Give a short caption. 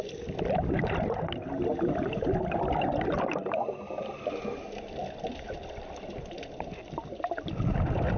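A scuba diver breathing through a regulator, heard underwater.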